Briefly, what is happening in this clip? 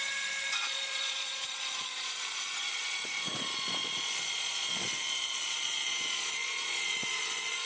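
Rockwell VersaCut mini circular saw with a 44-tooth metal-cutting blade sawing through aluminum square tubing: a high motor whine over a harsh grinding of blade on metal.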